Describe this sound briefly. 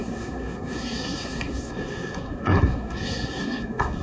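Wooden rolling pin rolling paratha dough on a stone countertop with a faint rubbing.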